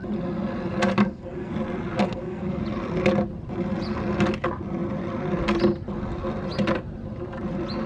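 Plastic toy trucks' wheels whirring steadily as they roll down a plywood board, with a sharp plastic clack about once a second.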